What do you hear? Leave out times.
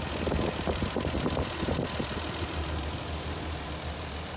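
Nissan RB25DET Neo 2.5-litre turbocharged straight-six running at idle with the hood open, a steady low drone.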